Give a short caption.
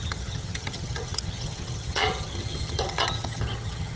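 Wood campfire crackling with irregular sharp pops as it burns under a camping kettle.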